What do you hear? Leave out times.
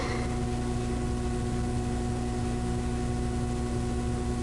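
Steady mains hum and hiss from the recording.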